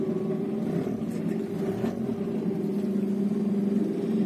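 Glass-bottom boat's engine running with a steady, even hum, heard from inside the boat.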